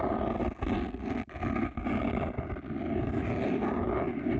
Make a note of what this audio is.
Sound effects > Other
I used the Jez Riley French 'Ecoutic' contact microphone with probe. I inserted the probe into the core of an apple and used my fingernails to make the sound.
Contact, friction, Mic, movement, scrathing